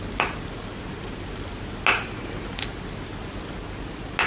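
Metal snap clips on a clip-in hair extension weft being popped open one after another: four sharp clicks, the third fainter, spaced one to two seconds apart.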